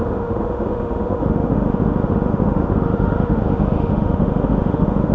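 Cars driving past one after another on a road, a steady mix of engine and tyre noise that grows louder about one and a half seconds in as a car comes close.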